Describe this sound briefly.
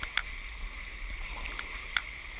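Sea water sloshing and splashing around a paddled kayak.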